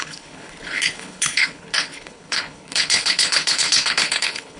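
Small metal spoon clinking and scraping against a glass jar as pesto is spooned and pressed in: a few separate clicks and scrapes, then about three seconds in a fast run of clinks, roughly ten a second, for about a second and a half.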